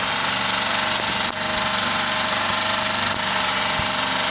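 Small boat's engine running steadily with a fast, even pulsing beat, heard from the cockpit; two short sharp knocks come about one and three seconds in.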